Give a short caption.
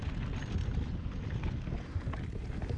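Mountain bike riding down a rocky trail: wind rumbling on the action camera's microphone, with tyres rolling over dirt and rock and the bike clattering in many short knocks over the bumps.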